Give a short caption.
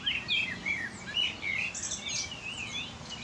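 Several small songbirds chirping and singing.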